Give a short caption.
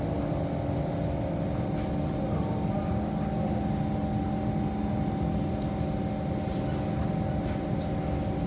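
Kawasaki C151 electric train standing still with a steady electrical hum, its traction motors just fallen silent after braking.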